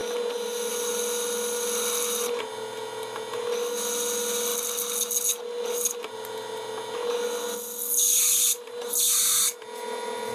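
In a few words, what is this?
drill press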